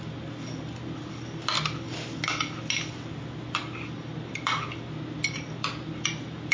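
Metal spoon clinking against a ceramic cup and the stainless steel pot of a double boiler as beeswax pellets are spooned in: about a dozen sharp, irregularly spaced clinks, starting about a second in.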